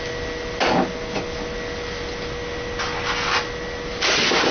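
Hand handling noise from eggs being set into a Little Giant incubator: a steady low hum underneath, one sharp click about a second in, a few soft taps, then a loud burst of rustling and clattering near the end.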